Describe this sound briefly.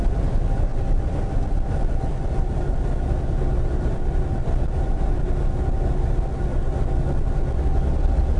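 Semi truck's diesel engine running steadily at highway speed, heard inside the cab as a loud low drone mixed with road noise.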